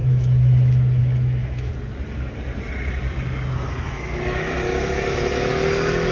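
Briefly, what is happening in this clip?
Motor engine noise.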